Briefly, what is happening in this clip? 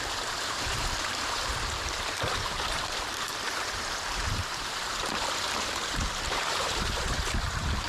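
Water rushing and gurgling steadily through a freshly opened breach in a beaver dam as the blockage is cleared. Irregular low rumbling thumps run underneath, with a few sharp clicks scattered through.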